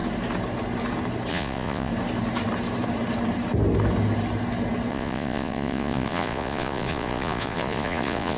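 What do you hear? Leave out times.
Colormaq LCA12 top-loading washing machine filling with water: a steady rush of water running in through the dispenser into the drum.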